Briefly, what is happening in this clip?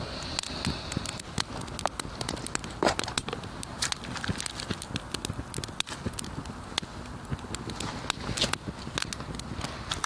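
Wood campfire crackling steadily, with frequent irregular sharp pops.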